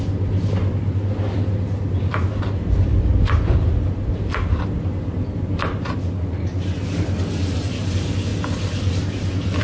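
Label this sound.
kitchen cooking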